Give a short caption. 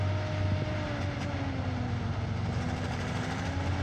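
Diesel engines of vintage heavy trucks running as the lorries move off one after another.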